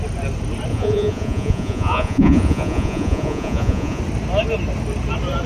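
Workers' voices calling and talking over a steady low rumble, with one loud thump a little before halfway through.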